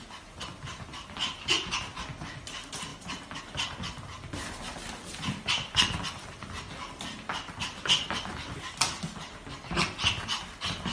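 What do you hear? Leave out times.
Two small dogs, a Pomeranian and a grey terrier, at play: panting and short high whimpers, with quick clicks and scuffles throughout.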